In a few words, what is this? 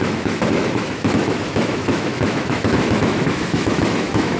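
firework cake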